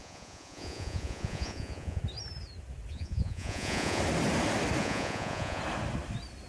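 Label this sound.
sea waves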